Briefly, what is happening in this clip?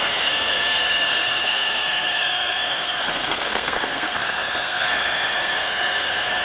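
CNC milling machine spindle running at high speed with a small end mill over an aluminium plate: a steady high whine over an even hiss.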